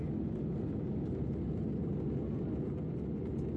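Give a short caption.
Steady cabin noise of a jet airliner in flight, engines and airflow heard from inside the cabin as a low, even rumble.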